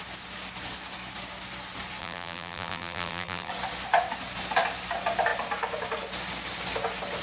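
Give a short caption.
Meat frying and sizzling in hot cast-iron pans.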